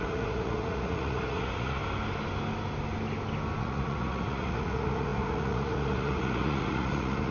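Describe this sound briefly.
Hitachi crawler excavator's diesel engine running steadily as the boom and bucket work.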